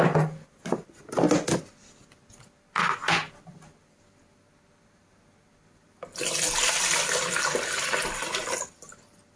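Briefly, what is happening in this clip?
Several sharp knocks and clatters.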